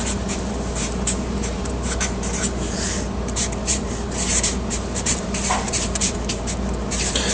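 Felt-tip marker writing on paper: faint, quick scratchy strokes, many short ones in irregular runs, over a low steady hum.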